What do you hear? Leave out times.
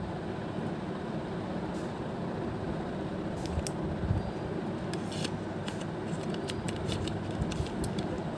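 Scattered light clicks and taps from handling a plastic pen and cardboard medicine-box packaging, with a few sharper clicks, over a steady room hum.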